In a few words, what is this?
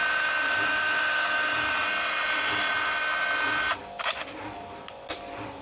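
camera motor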